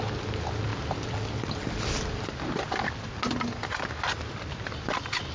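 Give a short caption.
Hands handling camping gear: clicks and rustles as a canister stove is fitted to its gas canister.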